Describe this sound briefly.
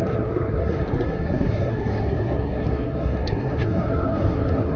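Steady low rumble of distant engines or machinery with a faint constant whine above it, unchanging throughout.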